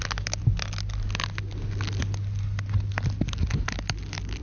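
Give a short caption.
A small piece of broken glass handled between the fingers close to the microphones, giving dense, irregular crackling and sharp clicks with a few louder snaps.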